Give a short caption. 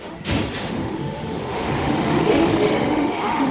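Subway train coming to a stop in a station, its wheels squealing with thin high tones.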